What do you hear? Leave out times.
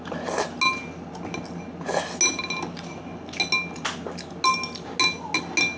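Eating utensil clinking and scraping against a bowl, a string of light clinks that each ring briefly at the same clear pitch.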